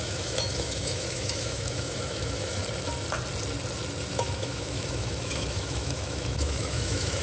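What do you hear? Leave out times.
Onions, green chillies, diced potatoes and tomatoes frying in oil in a pan with a steady sizzle, as a spoon stirs them.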